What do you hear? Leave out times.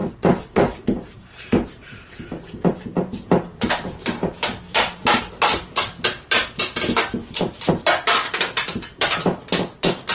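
Hands patting and pressing raw ground-beef meatloaf mixture flat in a roasting pan.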